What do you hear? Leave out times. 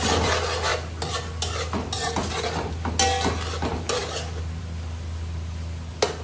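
Metal spoon stirring chicken in a metal pot.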